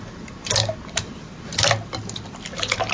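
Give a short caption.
Hands squeezing clear slime, with sharp wet pops and clicks as air pockets burst.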